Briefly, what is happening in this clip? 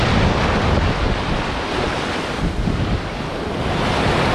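Shallow beach surf breaking and washing in over the sand, rising and falling in two surges.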